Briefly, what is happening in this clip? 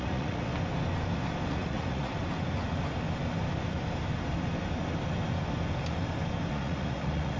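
Steady cockpit noise inside an Embraer Phenom 100 light jet on approach: a constant rush of air with a low, even hum from its twin turbofan engines.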